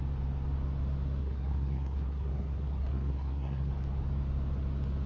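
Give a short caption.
Cessna 152's four-cylinder piston engine and propeller running steadily at constant power, a low even drone.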